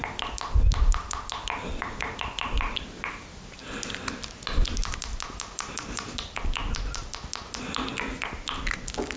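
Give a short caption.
Fast, wet mouth sounds right up against a microphone.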